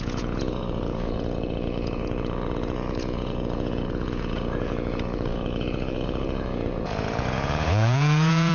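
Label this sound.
chainsaw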